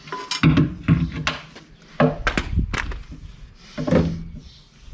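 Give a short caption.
Irregular metal clanks and knocks as a steel tool is handled and set against a tractor wheel rim, a dozen or so separate hits, some ringing briefly.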